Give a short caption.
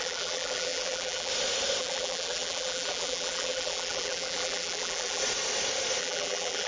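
Homemade turbocharger-based turbojet engine running on propane: a steady rushing roar with a high turbine whine that slowly rises in pitch.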